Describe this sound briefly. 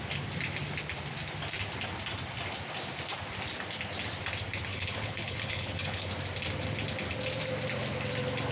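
Steady rain falling on wet paving and garden plants, an even hiss of rain filled with the ticks of single drops.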